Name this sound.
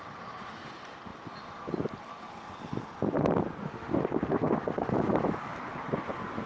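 traffic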